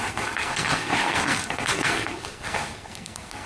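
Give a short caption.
Kittens' claws scratching and catching on the nylon mesh and fabric rim of a Sleepypod carrier lid.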